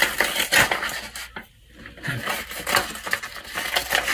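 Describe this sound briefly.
Paper mailing envelope being torn open and handled: irregular tearing, rustling and crinkling of paper.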